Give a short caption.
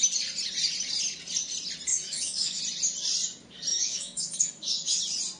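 Young caged finches chirping continuously: a dense run of short, high calls.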